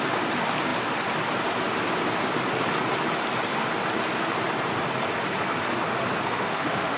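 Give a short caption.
Shallow freshwater creek running over rocks: a steady, even sound of flowing water.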